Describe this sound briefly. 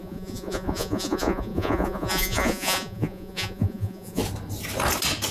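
Scattered knocks and clinks of pastry work on a wooden board: a wooden rolling pin rolling and set down, and a metal tart tin handled as the dough is rolled and trimmed, over a low steady hum.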